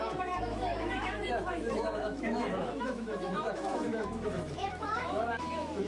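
Many people talking at once in a room, with overlapping adult and children's voices, over a steady low hum.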